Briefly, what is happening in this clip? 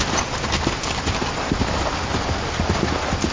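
Hoofbeats of a cantering horse on sandy arena footing under a rider: a run of uneven, muffled thuds.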